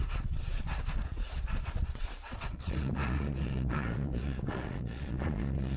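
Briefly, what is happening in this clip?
A man panting hard and fast as he climbs uphill under a heavy pack, breath after breath, over a low rumble of wind on the microphone.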